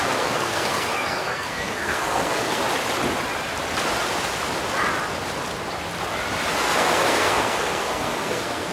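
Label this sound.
ocean waves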